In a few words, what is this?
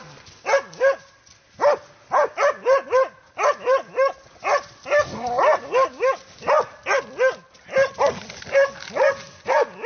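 dog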